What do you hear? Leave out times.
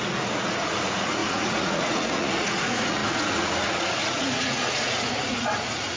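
Mitsubishi FG18N LPG counterbalance forklift running as it drives and turns, a steady low engine note under a continuous hiss.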